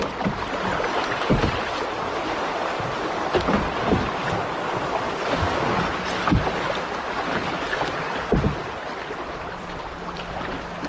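Fast-flowing river water rushing and splashing around an open canoe as it is paddled, with a few sharp knocks from the paddle strokes, the loudest about six and eight seconds in.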